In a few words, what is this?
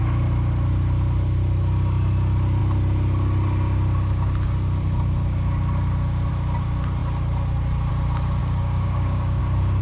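vehicle engine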